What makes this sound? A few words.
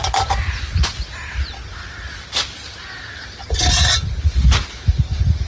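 cooking pot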